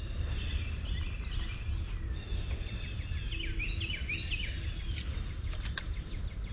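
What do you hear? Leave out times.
Several songbirds singing and calling at once, a steady stream of short chirps and quick trills, over a low steady rumble.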